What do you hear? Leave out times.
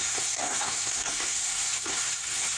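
Onion rings, cabbage, capsicum and green chillies stir-frying in hot oil over high flame: a steady sizzle, with a steel spoon scraping and clicking against the pan as the vegetables are tossed.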